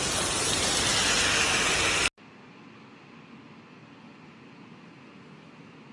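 Heavy rain pouring down on a car and a flooded street, a loud steady hiss that cuts off abruptly about two seconds in. A much fainter steady hiss follows.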